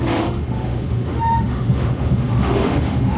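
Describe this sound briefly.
Passenger train running, heard from the gangway between two cars: a steady low rumble with clatter and short high squeals from the car connection, the harsh noise typical of this spot.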